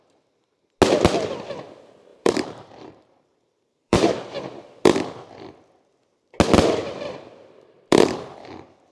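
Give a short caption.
Class B 25-shot mixed-colours-with-strobes firework cake firing.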